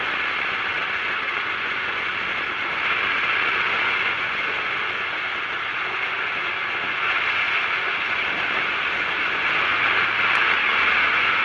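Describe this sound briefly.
Onboard cabin noise of a racing Volkswagen Fusca (Beetle) driven at speed on a track.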